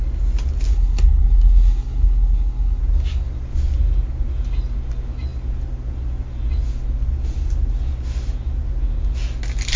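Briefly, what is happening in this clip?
Trading cards and plastic sleeves being handled, with light scattered clicks and rustles.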